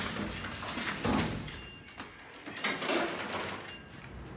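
Wooden slatted gate of a 1920s Otis freight elevator being opened: several loud rattling clanks, with a thin high squeal after the middle.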